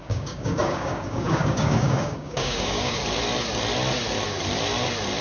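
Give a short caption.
Sawmill machinery running.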